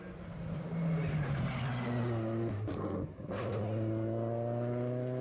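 Rally car engine at full load on a stage. The note breaks off briefly twice around the middle, then climbs steadily as the car accelerates away through the gear.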